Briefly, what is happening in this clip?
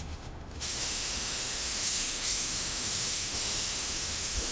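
Gravity-feed compressed-air spray gun spraying red paint: a steady hiss of air and paint in several passes.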